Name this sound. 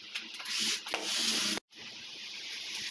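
sewing machine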